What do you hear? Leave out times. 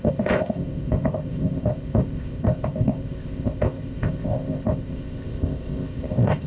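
Irregular small clicks and taps of a precision screwdriver turning a screw into a plastic model hull part.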